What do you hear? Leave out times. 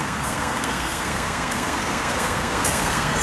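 Steady outdoor background noise with a low hum under it.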